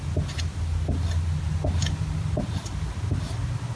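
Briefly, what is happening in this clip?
R-Hop rubber patch being sanded by hand in short repeated passes.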